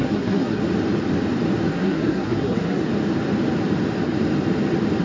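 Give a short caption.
Steady cabin noise of a jet airliner in flight: the underwing turbofan engine's drone and the rush of air.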